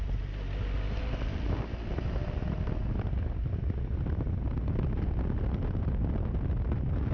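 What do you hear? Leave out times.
Wind rushing over the microphone of a Triumph Tiger 1200 motorcycle at road speed, with its three-cylinder engine running underneath.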